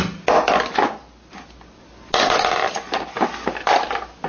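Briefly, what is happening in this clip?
Plastic sink drain and overflow fittings clattering and knocking as they are handled and dropped into a plastic basin: a string of sharp knocks in two bunches.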